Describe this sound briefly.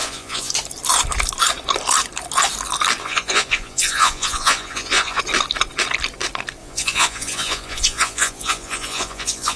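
Bites into the crust of crispy fried chicken drumsticks close to the microphones, with chewing between them.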